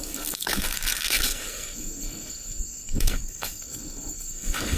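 Dry leaves and stems crunching and crackling, then two sharp snaps a little after three seconds in, the first the loudest, while insects drone steadily on one high note.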